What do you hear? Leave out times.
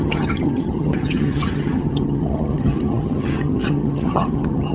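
Lake water dripping and splashing lightly as a prawn scoop net is lifted from shallow water, with scattered small drips over a low steady rumble.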